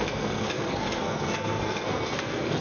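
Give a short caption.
Double-track soap wrapping machine running, its feed and wrapping mechanism giving a steady, rapid mechanical clatter.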